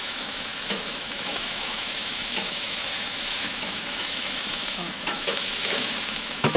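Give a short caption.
Brats and hamburger patties sizzling steadily over hot coals on a charcoal kettle grill.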